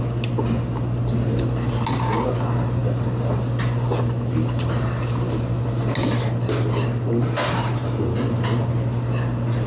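Metal spoon clinking against a heavy black soup bowl a few times, sharp short clinks about one and a half, five and a half and seven and a half seconds in, over a steady low hum.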